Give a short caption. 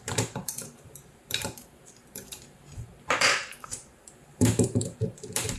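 Scattered small clicks and taps of a screwdriver, small screws and a 3D-printed plastic motor mount being handled.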